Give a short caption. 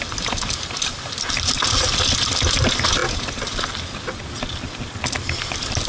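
Mountain bike rolling fast down a loose dirt and gravel trail: a continuous gritty rush of tyres over stones and wind, with clicks and rattles from the bike over the bumps.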